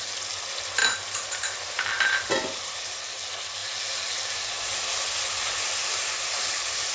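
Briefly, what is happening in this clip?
Freshly grated onion sizzling as it fries in hot oil in a kadai, stirred with a silicone spatula.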